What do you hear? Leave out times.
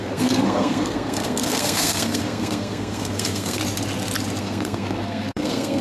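Café room sound: a low murmur of background voices over a steady hum, with light rustling and a few small clinks as a paper-wrapped sandwich and a Turkish tea glass with a spoon are handled.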